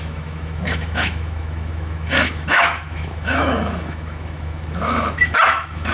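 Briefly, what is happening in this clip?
Bernese Mountain Dog puppies barking and growling as they play-fight.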